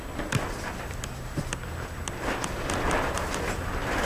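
Wind buffeting the microphone as a steady low rumble, with scattered light ticks and taps.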